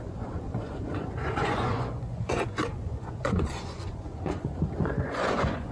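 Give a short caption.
A steel brick trowel scraping mortar while a brick is set in place: a series of short scrapes and sharp clicks.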